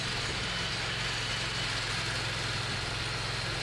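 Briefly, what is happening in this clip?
Predator 670 V-twin engine of a home-built golf-car limo running at a steady, low speed as it drives, with a faint higher whine that slowly rises and falls in pitch.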